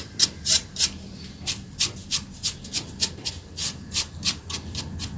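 Quick, scratchy strokes of a paintbrush worked back and forth over the moulded page edges of a book-shaped box, laying on metallic paint, about three to four strokes a second. A single sharper tap comes right at the end.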